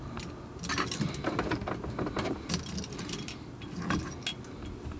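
Car keys jingling on their ring in the ignition: a scattered run of light metallic jingles and clicks.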